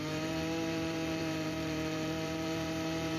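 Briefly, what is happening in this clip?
Maruyama 23 cc two-stroke brush-cutter engine revved up to a high, steady speed.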